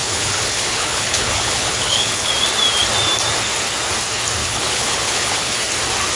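Steady rain falling, an even hiss of drops, with a faint high wavering whistle about halfway through.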